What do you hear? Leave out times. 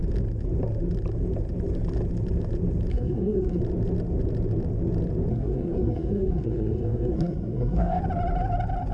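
Steady, loud rumble of a cyclocross bike being ridden over rough ground, heard from a camera mounted on the bike or rider.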